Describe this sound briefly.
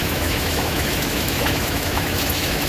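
Steady rain falling, an even hiss dotted with many small, sharp drop ticks and splashes close by.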